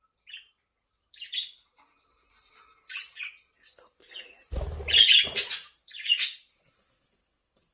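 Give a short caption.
A small flock of pet budgerigars chirping and chattering in short, scattered bursts with quiet gaps between: the contented sounds of happy budgies.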